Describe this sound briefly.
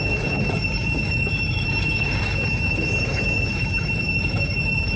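A steady, high-pitched insect drone that holds one pitch with a fainter overtone above it, over a low rustling background.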